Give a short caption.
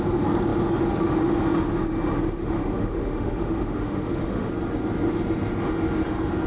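The ferry Félix-Antoine-Savard's engines running steadily under way: a constant low drone with a steady hum.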